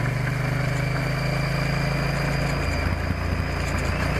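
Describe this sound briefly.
Honda Varadero XL1000's V-twin engine pulling the bike along at road speed. Its note rises and falls with the throttle and steps abruptly with several gear changes, over a steady rush of noise.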